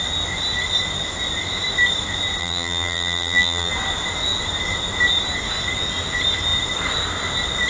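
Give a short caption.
Night chorus of Jamaican treefrogs: many high-pitched pulsing calls blending into a continuous, steady shrill chorus.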